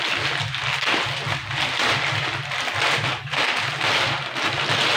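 Black plastic courier pouch rustling and crinkling as hands handle it and pick at its sealed end, in short crinkles roughly a second apart.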